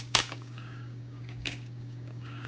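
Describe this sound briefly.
Plastic bubble-wrap packaging crinkling and rustling as it is handled and unwrapped.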